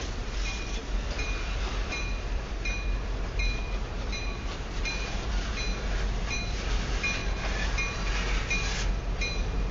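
A freight train rolls slowly past with a steady low rumble of wheels and diesel locomotives. Over it a bell rings steadily, about twice a second.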